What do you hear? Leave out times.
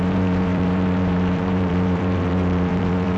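Radio-controlled model Cessna's motor and propeller running at a steady cruise throttle, heard up close from the onboard camera: a loud, unchanging drone with a constant pitch.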